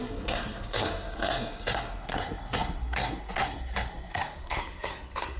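A horse's hooves clip-clopping on a concrete street, a steady beat of roughly two and a half sharp hoof strikes a second.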